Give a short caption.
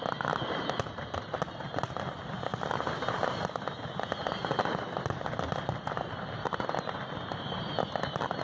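Aerial fireworks display: shells bursting in quick, continuous succession, many sharp bangs over a steady rumble.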